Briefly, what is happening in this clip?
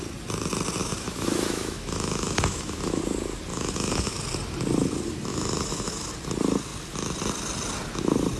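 Domestic cat purring while being stroked, a steady rumble that swells and fades with each breath.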